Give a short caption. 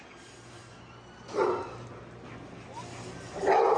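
American bully dog barking repeatedly: a quick run of four barks.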